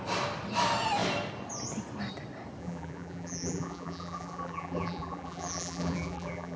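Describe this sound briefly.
Small birds chirping outdoors.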